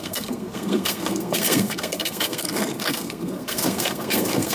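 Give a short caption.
Vehicle engine running slowly, heard from inside the cab, with frequent rattles, knocks and jangling as it bumps over a rough, overgrown dirt track and brush scrapes along its sides.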